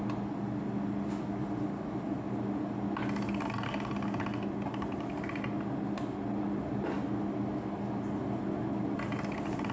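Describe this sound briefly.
Pasta roller machine running with a steady mechanical hum as sheets of dough are fed through its steel rollers.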